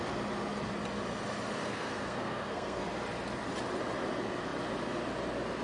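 Steady low drone of a tugboat's diesel engine passing through the harbour, over an even wash of wind and water noise.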